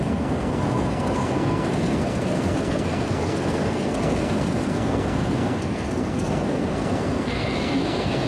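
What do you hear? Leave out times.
Autorack freight cars rolling past on a curve: a steady rumble and clatter of steel wheels on rail.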